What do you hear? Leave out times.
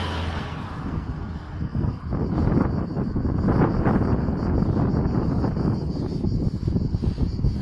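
Wind buffeting a phone's microphone while it moves along a street.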